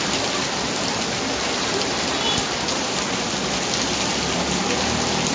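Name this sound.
rain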